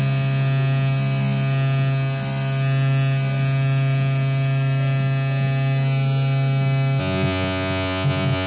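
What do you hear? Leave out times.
Brushed DC motor spindle of a homemade CNC engraver running at a steady speed, a constant buzzing hum, while its pointed engraving bit cuts into a printed plastic card.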